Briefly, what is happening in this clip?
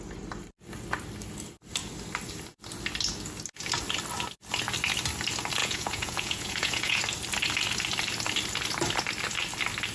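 Dried fish (daing) frying in hot oil in a pan, sizzling steadily, heard in several short clips cut together.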